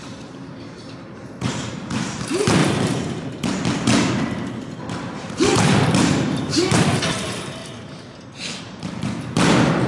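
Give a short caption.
Boxing gloves hitting punching bags.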